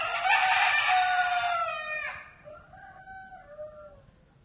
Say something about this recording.
Morning rooster (local time 5a.m.). Recorder - Tascam DR100mk3, mic - LOM Usi Pro